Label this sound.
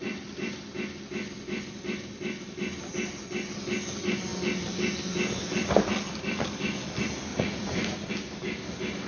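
model train sound unit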